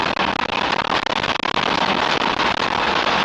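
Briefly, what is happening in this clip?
Land Rover Series III 109 breakdown truck on the move, heard from inside the cab: steady engine and road noise with a constant clatter of small rattles and knocks.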